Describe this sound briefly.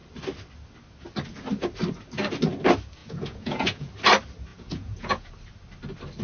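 Sony high-current lithium-ion cells being handled and pushed into plastic cell holders: scattered clicks and taps as the cells knock together, set down on the wooden bench and snap into the holders.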